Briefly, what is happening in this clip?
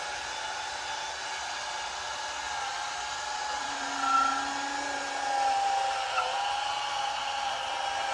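Small cordless polisher running steadily on a plastic headlight lens, a high motor whine whose pitch dips briefly now and then as the pad is pressed into the lens. This is a final polishing pass of a headlight restoration.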